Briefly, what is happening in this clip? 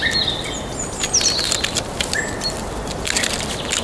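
Red squirrel gnawing and tearing the scales off a spruce cone: a series of short, crisp clicks and crackles in clusters. Small birds chirp in the background.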